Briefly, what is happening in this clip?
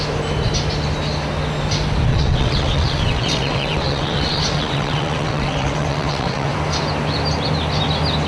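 Small birds chirping and twittering in quick high notes, over a steady low hum.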